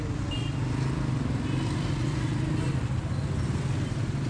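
Busy street ambience, mostly a steady low hum of motor vehicle engines running close by, under a continuous wash of background noise.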